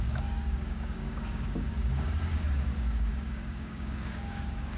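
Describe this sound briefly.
A 2013 Honda CR-V's 2.4-litre four-cylinder engine idling steadily, heard from inside the cabin.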